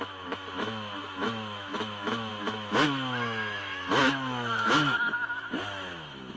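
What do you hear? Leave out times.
Yamaha YZ250 two-stroke dirt bike engine idling and being revved in repeated sharp throttle blips, each one falling back to idle.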